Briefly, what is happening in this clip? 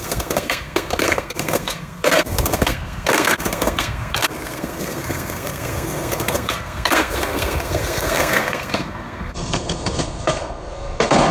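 Skateboard on concrete: wheels rolling with a low rumble, and repeated sharp cracks and slaps as the board is popped and lands back on the pavement, about nine in all.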